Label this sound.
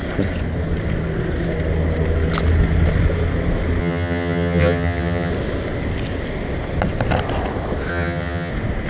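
air conditioner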